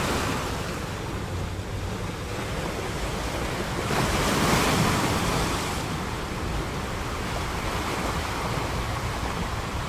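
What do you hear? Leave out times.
Sea waves washing in gently.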